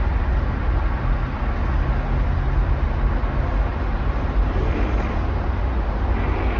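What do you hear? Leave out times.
Distant city traffic.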